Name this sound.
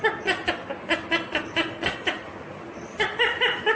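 parakeet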